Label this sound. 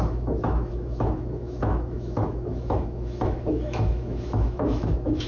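squeegee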